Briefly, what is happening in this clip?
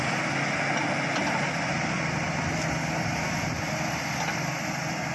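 Shantui crawler bulldozer's diesel engine running at working revs as the machine pushes soil.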